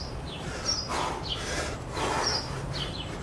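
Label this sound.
breathing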